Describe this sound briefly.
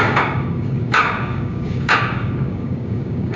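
Screwdriver working on the sheet-metal base cabinet panel of a Delta bandsaw while its screws are taken out to get at the drive belt.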